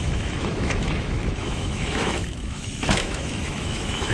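Mountain bike rolling along a dirt trail: a steady rumble of tyre and wind noise on the camera microphone, with brief knocks from the bike about one and three seconds in.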